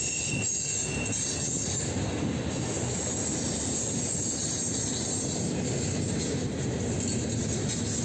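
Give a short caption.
Intermodal freight cars loaded with containers and trailers rolling past on curved track, their wheels making a steady noise on the rails.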